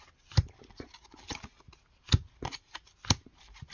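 Cardboard trading cards snapping and sliding as they are flipped off a hand-held stack one at a time. There are about six short, sharp snaps at uneven intervals.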